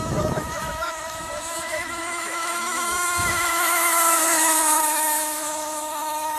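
CMB .45 glow-fuel nitro engine of an RC outrigger boat running at steady high revs, a thin high-pitched whine that grows louder as the boat passes about three and a half to four and a half seconds in. A short low rumble comes near the start.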